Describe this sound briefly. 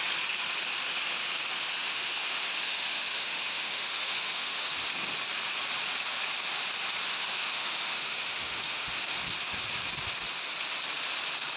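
Heavy rain falling steadily onto a road and wet, puddled ground: an even, dense hiss with no let-up.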